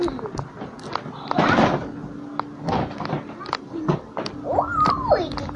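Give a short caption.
A child's voice making wordless playful calls and squeals, rising and falling in pitch.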